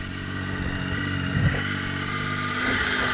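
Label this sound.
motorcycle engine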